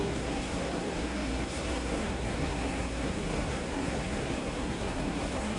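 Steady roar of a jet airliner's engines as it speeds along a rain-soaked runway, with a faint steady whine in the noise.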